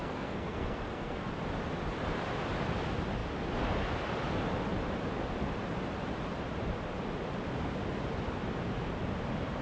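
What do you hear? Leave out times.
Pacific surf breaking on the rocks and beach below sea cliffs.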